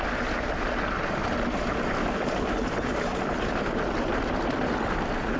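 Mountain bike riding over a dry, stony dirt trail: tyres crunching on loose stones and the bike rattling over the bumps, with steady wind rush on the camera's microphone.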